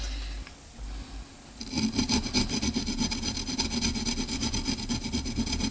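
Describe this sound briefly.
A hand tool rubbing and rasping on a small metal part of a cordless drill's motor brush, as a little more material is taken off.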